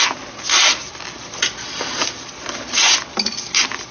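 Leather glove lace being drawn quickly through the lacing holes of a baseball glove's web: three sharp zipping pulls, two close together at the start and one about three seconds in, with lighter rubs of lace on leather between.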